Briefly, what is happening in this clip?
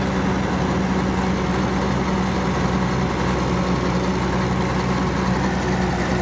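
Caterpillar D6 bulldozer's 3306 six-cylinder diesel engine running steadily at idle.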